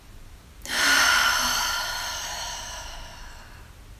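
A woman's long, slow breath out through the mouth, a soft airy hiss that starts suddenly about half a second in and fades away over about three seconds: a deliberate calming exhale.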